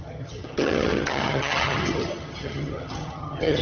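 A baseball bat hitting a ball with a sharp crack about three quarters of a second in, followed within the next second by two more sharp knocks, all echoing in a large indoor hall.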